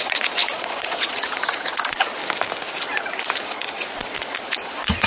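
Campfire burning, the wood crackling with irregular sharp pops and snaps.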